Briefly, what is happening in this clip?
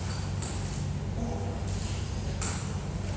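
Utensils and food containers clicking and knocking as several people eat at a table: a handful of short sharp clinks.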